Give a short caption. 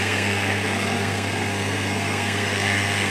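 Hot-air rework station blowing steadily on a phone circuit board to melt the solder holding a shield cage: an even, quiet airflow noise over a low electrical hum.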